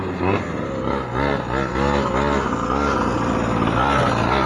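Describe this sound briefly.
Gas two-stroke engine of a 1/5-scale Primal RC Raminator monster truck revving up and down over and over as it is driven, the pitch swinging with each throttle blip.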